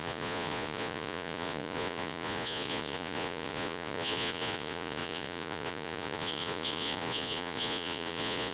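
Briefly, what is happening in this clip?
A spatula scrapes and stirs chicken in sauce in a wok heating on the stove, over a steady sizzling hiss.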